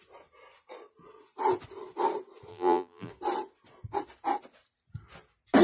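A man panting hard in short, evenly spaced breaths, roughly one every half second, then a sudden loud cry near the end.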